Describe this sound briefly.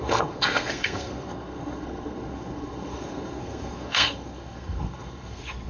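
Wooden kitchen wall cabinet and its slide-out range-hood panel being handled: a few light rattles, a sharp click, and a low thump.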